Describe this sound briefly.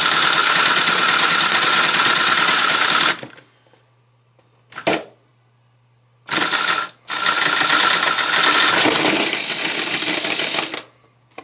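LEGO heart-shaped V-twin model engine driven by an electric motor: plastic pistons, gears and bricks clattering fast over a steady motor whine.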